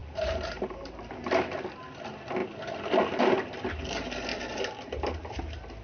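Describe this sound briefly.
Plastic toy vehicles clattering and knocking as they are handled, moved and set down on paving stones.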